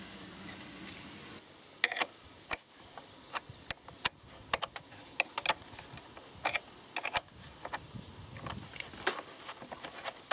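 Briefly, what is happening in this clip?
Hand tools clicking and clinking irregularly against metal and plastic while the motorcycle's rear turn signal lamp mounting is being undone.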